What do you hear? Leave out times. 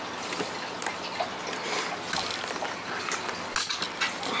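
Light clicks and rustles of wires and crimp terminals being handled against a plastic tackle box lid while wire ends are terminated.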